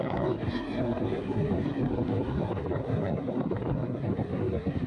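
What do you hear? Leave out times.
Passenger train running at speed, heard from aboard: a steady, loud rumble of coach wheels on the rails with scattered clatter.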